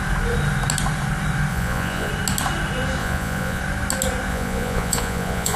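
Computer mouse clicking: a few sharp clicks, several as quick double-clicks about a second and a half apart, over a steady low background hum.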